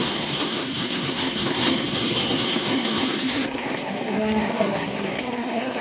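Steam cleaner hissing loudly as its brush nozzle is worked over an air-conditioner evaporator coil, cutting off sharply about four seconds in. A quieter rush of running, dripping water follows as the cleaned blower wheel is rinsed.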